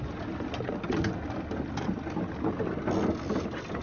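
Fishing reel clicking while a hooked dorado (mahi-mahi) is fought on the line, with wind and water noise around the boat.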